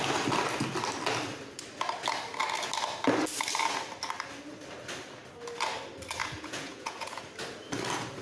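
AA batteries being pushed into the plastic battery compartment of an RC car transmitter: repeated clicks and taps with plastic handling noise, the loudest click a little past three seconds in.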